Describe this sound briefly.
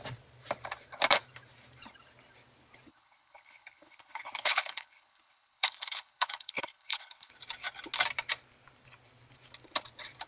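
Hands at work sticking grow-light tubes down with double-sided gel tape.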